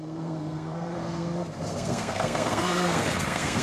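Mitsubishi Lancer Evolution rally car's turbocharged four-cylinder engine at high revs, getting louder as the car approaches. The revs dip briefly a few times in the second half and climb again near the end.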